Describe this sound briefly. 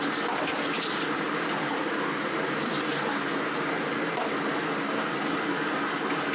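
Kitchen mixer tap running steadily into a sink as a puppy feeding bottle and hands are rinsed under the stream.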